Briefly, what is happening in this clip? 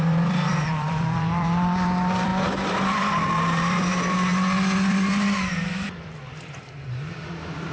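Rally car engines revving hard, their pitch rising and falling through gear changes, with tyres squealing and skidding as several cars in turn are driven flat out through corners.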